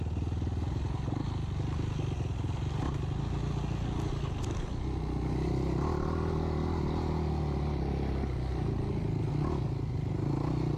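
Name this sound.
quad engine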